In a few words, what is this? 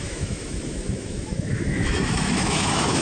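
ocean waves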